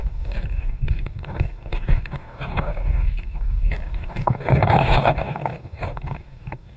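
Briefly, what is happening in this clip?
Someone crawling through a crawlspace: irregular rustling and scraping over the dirt floor and sheeting, with a few sharp knocks.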